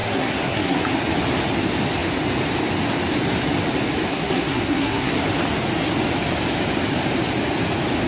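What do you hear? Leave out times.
Fast mountain river rushing over rocks in white-water rapids, a steady, loud noise of water.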